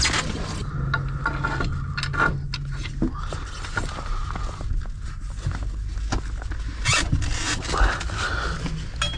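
Scattered scrapes, clicks and knocks of hands and tools working on plumbing pipe. A low steady hum fades out about three seconds in.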